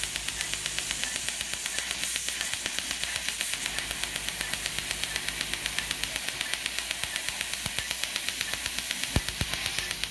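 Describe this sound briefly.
Fotona LightWalker Er:YAG dental laser firing at a tooth: a rapid, even train of sharp pops over the hiss of its water-and-air spray, ablating decay from the cavity.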